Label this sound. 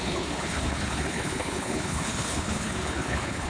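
diesel locomotive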